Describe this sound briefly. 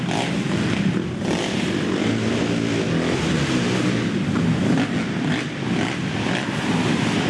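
Several racing quad (ATV) engines running hard at once, a dense, steady engine din with no let-up.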